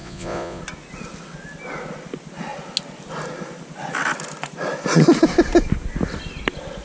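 A cyclist breathing hard on a steep climb, with a loud run of quick, voiced panting breaths lasting under a second about four and a half seconds in.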